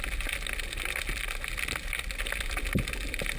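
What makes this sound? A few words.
scuba bubbles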